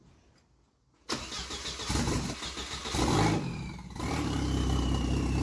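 Audi A4 B6's 1.8T four-cylinder engine, fitted with a twin-turbo setup, cranks and fires about a second in with a sudden loud start. It dips briefly near four seconds, then settles into a steady idle with a faint high whine that falls slowly in pitch.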